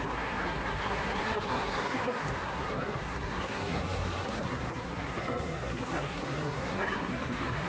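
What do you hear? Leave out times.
Wind rushing over the microphone of a moving bicycle, mixed with street traffic noise, steady throughout.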